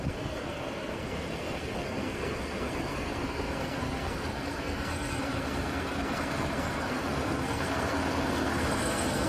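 Mk45 narrow-gauge diesel locomotive approaching slowly and drawing alongside, its engine and running noise growing steadily louder, with a steady engine hum coming up in the second half. A couple of sharp clicks near the start.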